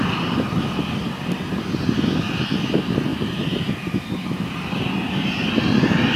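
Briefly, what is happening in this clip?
Twin turbofan engines of a Cessna Citation CJ (C525) business jet at taxi power: a steady jet whine over a rumble.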